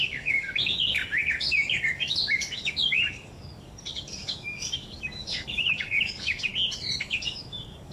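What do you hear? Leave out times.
Songbirds singing.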